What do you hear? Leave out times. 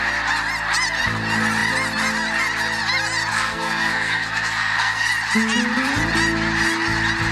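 A large flock of snow geese calling in flight: a dense, unbroken chorus of honking from hundreds of birds at once.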